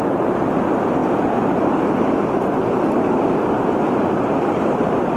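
Steady rush of fast-flowing river water, a constant noise that holds at one level throughout.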